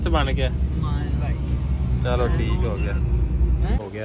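Steady low rumble of a moving car heard from inside the cabin, with people talking over it; the rumble stops abruptly at the very end.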